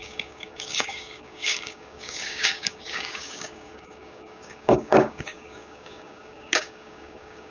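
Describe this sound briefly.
Trading cards and clear plastic card holders being handled: scattered rustles and light clicks.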